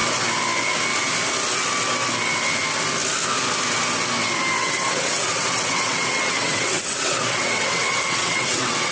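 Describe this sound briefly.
Electrolux Lux Auto G cylinder vacuum cleaner running with its electric power head, pushed back and forth over a carpet. It makes a steady motor whine whose pitch wavers and dips with each stroke.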